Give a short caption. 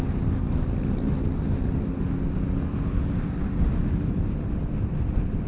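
Wind rushing over the microphone of a motorcycle at road speed, with the bike's engine running steadily underneath.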